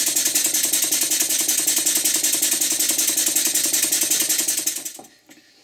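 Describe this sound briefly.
Mary model beam engine running fast.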